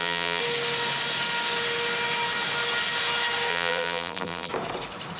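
Large circular head saw of a sawmill spinning and cutting through a log: a steady hiss with a held whining tone, which drops away about four seconds in, followed by a few clatters.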